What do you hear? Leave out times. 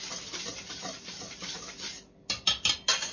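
Wire whisk stirring dry flour mix in a stainless steel bowl: a soft, steady scraping.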